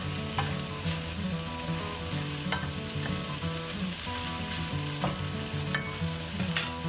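Cabbage sizzling as it is stir-fried in a non-stick frying pan, with a wooden spatula scraping and knocking against the pan every second or so.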